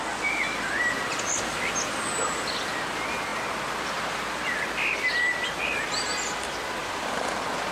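Outdoor ambience: songbirds chirping here and there over a steady background hiss.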